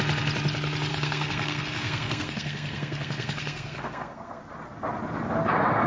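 Helicopter drone with steady low tones and fast rotor pulsing, fading out about four seconds in. About five and a half seconds in it gives way to a louder, noisier machinery sound from an oil-well pumpjack.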